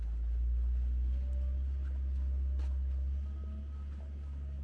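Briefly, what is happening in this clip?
Low rumble of a motor vehicle's engine running nearby.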